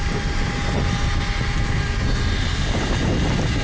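Wind buffeting the microphone: a loud, uneven low rumble, with a faint steady tone under it.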